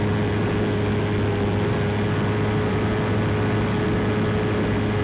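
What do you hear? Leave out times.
Onboard sound of a radio-controlled model aircraft's motor and propeller running at a steady, even pitch, close to the microphone.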